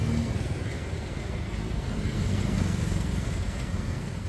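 A motor vehicle engine running, low and steady.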